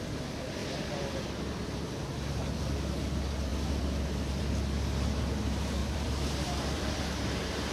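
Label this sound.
boat engine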